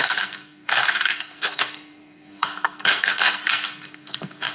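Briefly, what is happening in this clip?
Small hard polymer-clay miniatures clicking and clattering against each other and a hard surface as they are handled, picked up and set down, in quick irregular bursts over a faint steady hum.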